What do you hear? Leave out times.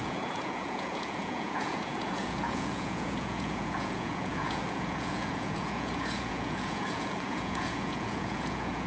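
Fire truck diesel engines running steadily at high idle, a continuous loud, low drone.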